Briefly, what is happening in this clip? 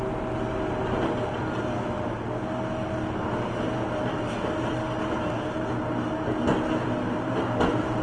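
John Deere backhoe loader's diesel engine running steadily with a steady whine, while it works.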